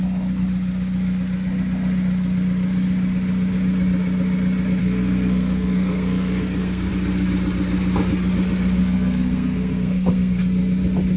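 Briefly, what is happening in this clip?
Turbocharged mid-mounted Honda F20B four-cylinder in a CRX idling steadily.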